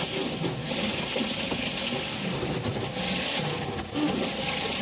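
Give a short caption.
Pressure washer's rotary surface cleaner running over wet paving slabs: a steady rushing hiss of spinning water jets over the drone of the washer's motor.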